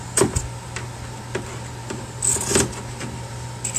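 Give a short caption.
Scissors snipping through canvas fabric: a string of short cuts at irregular intervals, often two in quick succession, with pauses between them.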